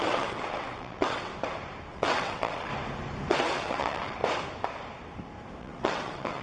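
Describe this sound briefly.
Waves slapping against the shore as a large container ship's wake arrives.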